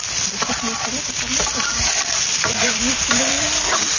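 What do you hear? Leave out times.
Raw Kobe A5 wagyu steaks sizzling as they are laid one by one on a hot steel griddle plate, the sizzle building as more meat goes down, with a few soft knocks as pieces are set on the plate.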